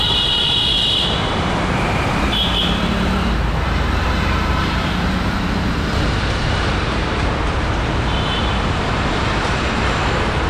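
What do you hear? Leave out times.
Busy city road traffic: a steady rumble of engines.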